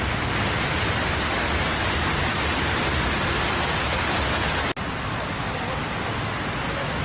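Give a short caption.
Steady rush of water falling down the stone walls of the 9/11 Memorial's reflecting pool into the basin.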